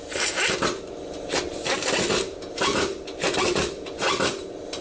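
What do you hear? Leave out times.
Pneumatic wrench fired in a dozen or so short bursts, spinning and clattering nuts onto a car's rear wheel hub while a wheel spacer is fitted.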